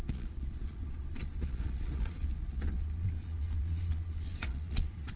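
Light clicks and knocks of a car battery's cable terminals and clamps being handled and fitted onto the battery posts, over a steady low rumble. The sharpest click comes about four and a half seconds in.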